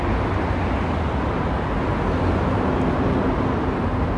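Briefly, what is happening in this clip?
Steady city street traffic noise from a multi-lane avenue, with the low engine hum of passing vehicles rising and falling.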